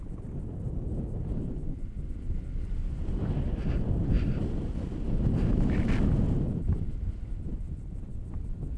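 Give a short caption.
Wind buffeting a selfie-stick camera's microphone in flight under a tandem paraglider: a continuous low rumble that swells and eases in gusts, with a few brief rustles.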